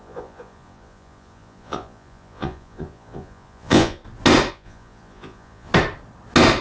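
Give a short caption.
Claw hammer blows on the handle of a screwdriver set against the push-button Simplex combination lock of a steel pistol box: about two dozen sharp strikes, some hard and some light, at irregular intervals, a forced-entry attempt to knock the lock through its unreinforced combination chamber.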